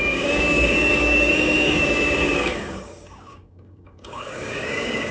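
Electric hand mixer running, its beaters whirring through banana bread batter in a ceramic bowl. It runs steadily for about three seconds and winds down, then after a short pause is switched on again for a second, shorter run that rises and falls in pitch.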